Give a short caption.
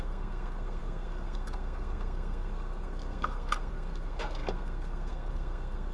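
Cutlery clicking and scraping against a frying pan as food is eaten from it.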